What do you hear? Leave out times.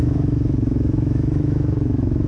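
Yamaha Grizzly 700 ATV's single-cylinder engine with a slip-on exhaust, running loud as it is ridden through mud and water, its revs rising and falling with the throttle.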